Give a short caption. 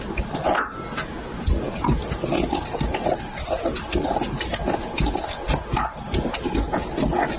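Wooden muddler pounding and grinding lemon wedges and mint leaves in a ceramic bowl.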